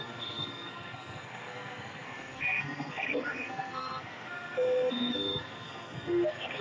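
Lulzbot Taz 3D printer running a print: its stepper motors give short pitched tones that jump to a new pitch with each head and bed move, over a steady background hum.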